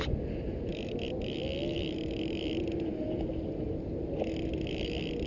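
Boat motor running steadily, a constant hum under a rush of wind and water noise, with a few light clicks.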